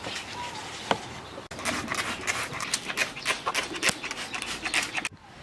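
Hand-pumped plastic spray bottle misting a towel in a quick run of spritzes, several a second, for about three and a half seconds. Before it, a towel is handled quietly, with a single click and faint bird chirps.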